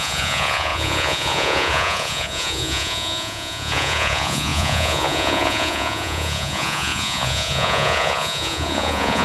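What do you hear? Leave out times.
Mikado Logo 600 radio-controlled helicopter, with an electric Kontronik Pyro motor, flying 3D aerobatics. The rotor blades whoosh over a high steady motor whine, and the pitch sweeps up and down again and again as the helicopter swoops past.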